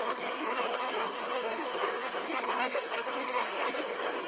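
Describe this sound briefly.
Mercedes-Benz E63 AMG (W212) 5.5-litre V8 at full throttle above 185 km/h, heard from inside the car: a dense, steady rush of engine, wind and tyre noise.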